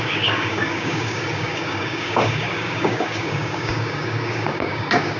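Chicken pieces in a thick yogurt-and-black-pepper masala cooking in a kadhai on a low gas flame: a steady low sizzling rumble, with a few short scrapes and knocks as a wooden spatula stirs the chicken against the pan. The sound drops out for a moment near the end.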